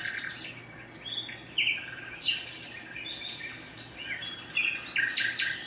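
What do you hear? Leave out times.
Recorded birdsong played by a Renpho white noise sleep machine.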